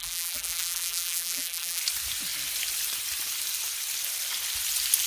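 Bacon strips sizzling on a Blackstone flat-top griddle: a steady hiss with scattered small pops and crackles.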